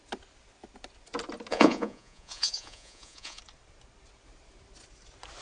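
Paper banknotes rustling and crinkling as they are handled, in short irregular bouts with a few sharp clicks. The loudest handling comes about one and a half seconds in.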